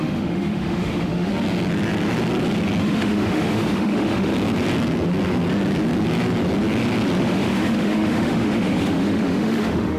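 Motocross bike engines racing on a dirt track, loud and continuous, their pitch rising and falling as the riders rev and shift.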